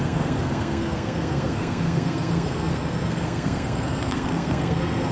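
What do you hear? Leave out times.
Boeing B-29 Superfortress's four Wright R-3350 radial piston engines running at high power on the takeoff roll.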